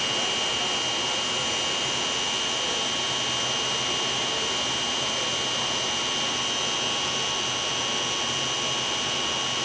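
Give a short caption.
Steady, loud machinery noise with a constant high-pitched whine on top, unchanging throughout.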